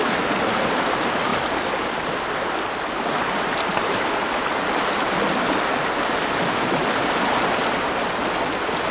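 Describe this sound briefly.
River water rushing over shallow rapids.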